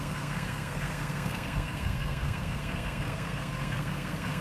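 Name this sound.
diesel engine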